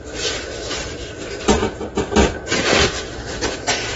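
A few faint taps and rustles as the last of the flour is shaken out of its container into a glass mixing bowl.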